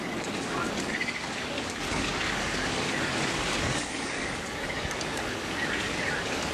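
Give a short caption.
Steady rain falling through leafy trees onto wet ground, an even hiss.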